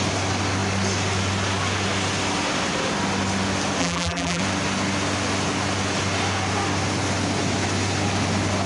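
Sugar mill machinery running: a steady low hum over a constant rush of mechanical noise, the hum dipping briefly about two and a half seconds in.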